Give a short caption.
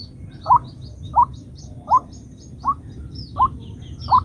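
White-breasted waterhen calling.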